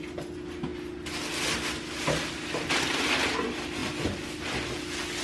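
Rummaging through an open refrigerator: packages rustling and shifting on the shelves, with small knocks, over a steady hum.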